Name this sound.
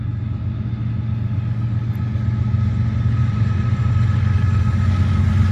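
diesel locomotive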